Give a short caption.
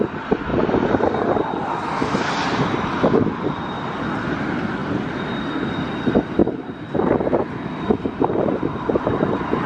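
Freight train of boxcars rolling across a steel truss bridge: a steady rumble with repeated clacking of wheels over rail joints.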